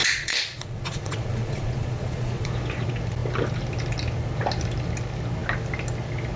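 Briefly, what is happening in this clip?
A person gulping down a can of chocolate drink in one go.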